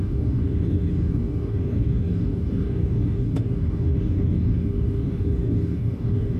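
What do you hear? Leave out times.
Steady cabin noise inside a Boeing 737-800 airliner in flight: a constant low rumble of engines and airflow with two even hums running through it.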